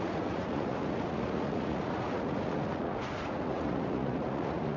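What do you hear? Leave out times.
Wind buffeting the microphone of a camera on a moving vehicle at highway speed.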